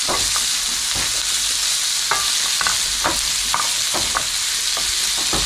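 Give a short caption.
Diced boneless chicken and red onion frying in butter in a nonstick wok, with a steady sizzle, while a wooden spatula stirs and clicks against the pan many times.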